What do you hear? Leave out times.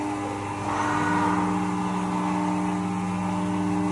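Haas CNC vertical mill cutting metal with an end mill under flood coolant: the spindle and cut give a steady whine of several constant tones over the hiss and splash of coolant.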